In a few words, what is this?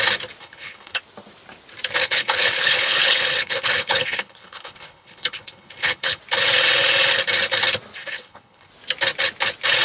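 sewing machine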